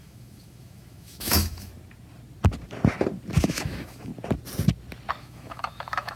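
Handling noise from a phone camera and toys being moved about. A rustle comes about one and a half seconds in, then a sharp click and a string of light knocks and clicks, with a faint rattle near the end.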